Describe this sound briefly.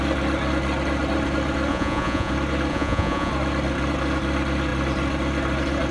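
Ferrari 288 GTO's twin-turbo V8 running at low revs as the car rolls slowly past.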